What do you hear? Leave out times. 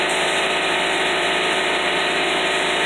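Air compressor running steadily while air is fed through a hose into a truck tire to inflate it.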